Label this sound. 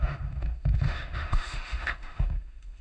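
footsteps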